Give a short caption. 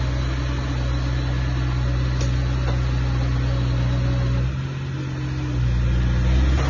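Bulldozer's diesel engine running steadily under power, its note shifting a few times.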